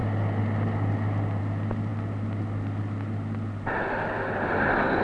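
Low steady machine hum under a faint hiss; about four seconds in it cuts abruptly to a louder, rushing sound of winery crushing machinery running.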